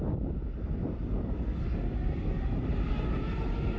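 Air New Zealand Boeing 787-9's Rolls-Royce Trent 1000 jet engines at takeoff thrust as the airliner rolls down the runway: a loud, steady rumble, with a faint whine coming in during the second half.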